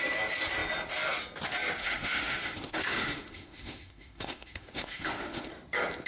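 A hand scraper rasping along the edge of freshly cast concrete edging in repeated strokes, ending in one sharp knock about three seconds in. After that come quieter crunching steps on gravel.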